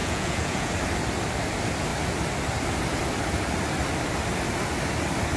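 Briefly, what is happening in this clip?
Whitewater river rapids and a broad waterfall rushing, a steady, unbroken roar of water.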